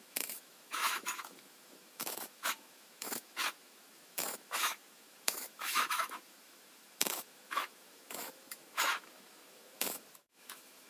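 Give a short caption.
Stick (arc) welding on hollow square steel tube.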